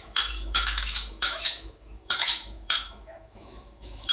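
A metal utensil scraping and tapping thick yogurt out of a plastic tub into a steel bowl of flour. It makes a run of short, sharp scrapes and clicks, pauses for about a second, then gives one louder click near the end.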